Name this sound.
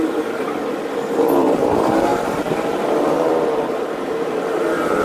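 angle grinder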